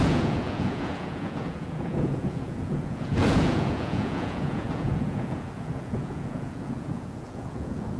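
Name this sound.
thunder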